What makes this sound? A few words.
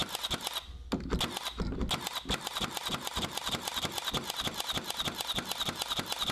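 brad nailer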